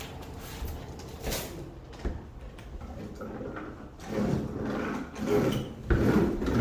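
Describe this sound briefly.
Hand roller pushed back and forth over a fiberglass roofing sheet, pressing it down onto contact adhesive.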